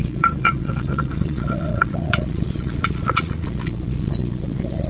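Kirloskar-type stationary diesel water-pump engine running with a steady low, rapid thudding. A few sharp metallic clinks sound over it, the loudest about half a second in and more around two and three seconds in.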